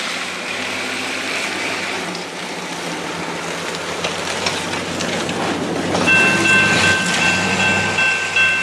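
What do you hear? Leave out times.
Diesel locomotive approaching, its engine rumble and rail noise growing steadily louder.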